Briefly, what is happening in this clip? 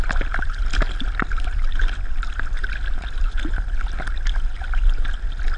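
Water sloshing and gurgling around a swimming dog, heard through a GoPro housing mounted on its back, with a low rumble and many sharp taps against the case.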